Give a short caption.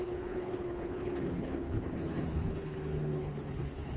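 Car driving along a rough concrete-and-dirt road: a steady engine hum with tyre and road noise.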